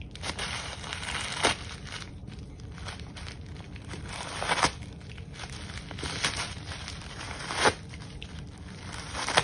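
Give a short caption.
A cat tearing and crumpling a tissue-paper gift wrapping: an uneven crinkling broken by about five sharper rips.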